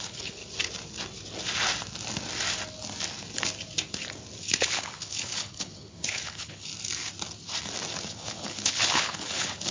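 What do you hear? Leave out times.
Dry, grainy charcoal cakes crushed and crumbled in bare hands, a dense crackling crunch of breaking grains with powder and crumbs sifting onto loose grit.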